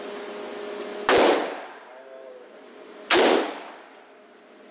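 AK-47 rifle fired twice in single shots about two seconds apart, each sharp crack followed by a short echoing tail inside an indoor range.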